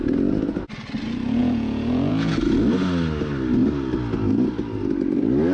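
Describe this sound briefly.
Enduro dirt bike engine running at low revs on a helmet-camera recording while picking over rock ledges.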